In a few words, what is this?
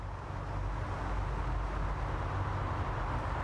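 traffic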